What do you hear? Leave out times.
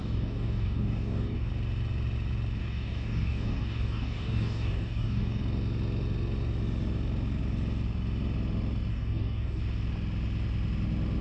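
Motorcycle engine running steadily while riding at an even speed, a constant low hum with road and wind noise.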